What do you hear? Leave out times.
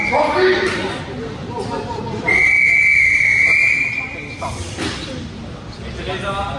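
Swimming referee's whistle.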